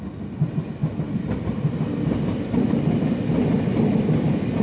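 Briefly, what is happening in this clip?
Euskotren UT900 narrow-gauge electric multiple unit approaching and passing close below.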